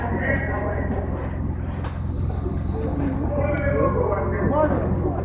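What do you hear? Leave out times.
Voices talking on and off, with a few sharp knocks.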